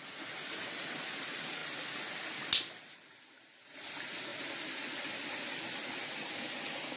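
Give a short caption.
A shallow river running over stones, a steady rushing. A few sharp clicks cut through it.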